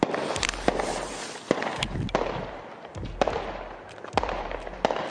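Fireworks and firecrackers going off in an irregular series of sharp bangs, some loud and close together, over a continuous crackling hiss.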